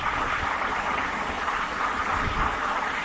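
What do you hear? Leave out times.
Xerox WorkCentre 5775 copier booting up after a restart, its cooling fans giving a steady whir, with irregular low thumps underneath.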